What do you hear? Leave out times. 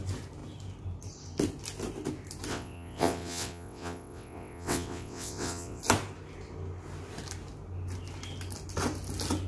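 Cardboard shipping box being handled and cut open by hand: irregular rustling, crackling and tapping of cardboard and packing tape, with several sharp snaps.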